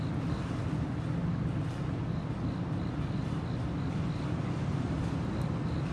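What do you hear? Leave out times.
Blended strawberry mixture poured in a steady stream from a blender jar through a metal mesh strainer into a glass pitcher of water.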